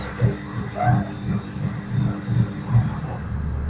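Teaspoon faintly scraping and tapping fine ground coffee into a small aluminium coffee capsule, over a steady low hum. A brief high squeak comes about a second in.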